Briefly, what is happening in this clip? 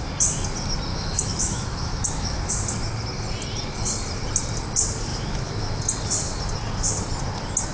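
Outdoor dusk ambience of insects and birds.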